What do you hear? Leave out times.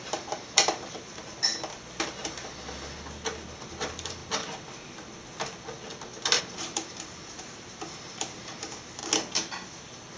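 A screwdriver working at the screws in the plastic back cover of a Dell Inspiron 2320 all-in-one computer: irregular light clicks and taps of metal on screws and plastic.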